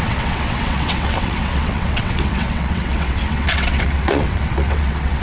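A steady low mechanical hum, with light metallic clicks and clinks of brass hose fittings being handled, the sharpest about three-quarters of the way through.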